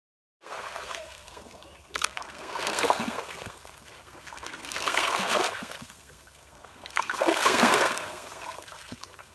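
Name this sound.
water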